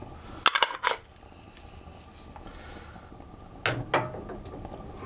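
Glass honey jar knocking and clinking against a stainless steel pot as it is set into a water bath: a pair of short knocks about a second in and another pair near four seconds.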